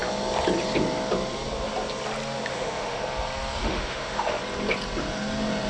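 A steady motor hum from a boat, with small irregular knocks and water lapping against a small fishing boat's hull.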